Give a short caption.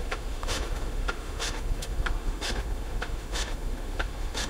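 A Radio Shack TRS-80 TP-10 thermal printer prints a program listing line by line.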